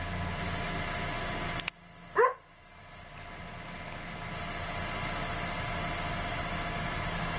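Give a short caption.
Engine of a car-carrier tow truck running steadily, a low hum, while its tilt bed is used to unload a car.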